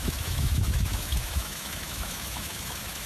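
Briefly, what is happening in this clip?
A small mountain stream trickling over rock, a steady watery hiss, with irregular low rumbles of wind on the microphone.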